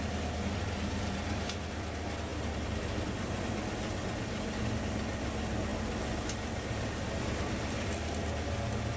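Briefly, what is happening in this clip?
Steady drone of a Sri Lanka Railways Class M2 (EMD G12) diesel locomotive under way, heard from inside its cab, the engine mixed with running noise.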